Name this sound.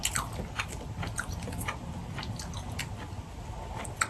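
crawfish shell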